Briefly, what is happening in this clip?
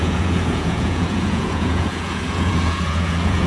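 Kubota combine harvester running steadily under a heavy engine drone, its deepest hum the strongest part.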